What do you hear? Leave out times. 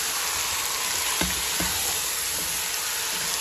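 Chicken pieces sizzling in hot oil in a steel pot, with occasional low knocks and scrapes as the pot is stirred.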